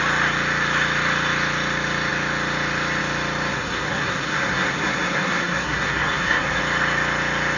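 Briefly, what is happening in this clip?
High-pressure washer running steadily, its water jet hissing against bluestone.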